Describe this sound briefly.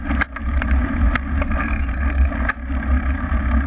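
Wind rumbling over a bike-mounted camera's microphone, with constant rattling and knocks from the mount as the knobby-tyred bike rides fast over a bumpy dirt trail.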